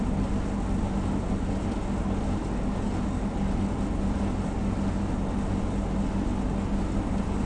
Binckhorst, Laak, The Netherlands - Airco fan mechanical noises
Binckhorst.
Sound of an airco fan goes through changes. Please notice the sudden mechanical "klang" noise at 0:56 which sounds like the rattling near the end of the file.
Recorded with 2 DPA 4060's and an Edirol R-44